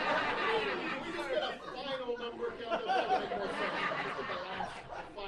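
A live theatre audience laughing and reacting, many voices overlapping at once.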